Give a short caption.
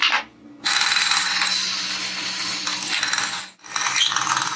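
Drill press boring holes into a laminated plywood block with a wood bit: several runs of steady cutting noise with short breaks between them. Before the drilling starts there is a short run of loud rapid clicking.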